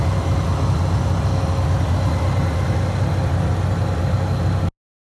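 Dodge Viper 8.3-liter V10 idling steadily at the open engine bay, a low even rumble. The sound cuts off suddenly about four and a half seconds in.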